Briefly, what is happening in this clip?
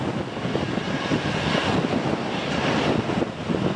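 Twin-engine jet airliner taking off: the engines at takeoff thrust make a steady roar that grows louder.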